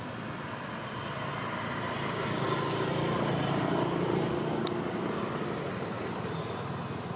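A motor vehicle going by, its engine hum growing louder to a peak about four and a half seconds in and then fading.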